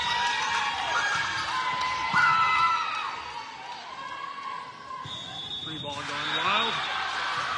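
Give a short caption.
An indoor volleyball match in a large gym: the ball being bounced and struck, with players and spectators calling out across the hall.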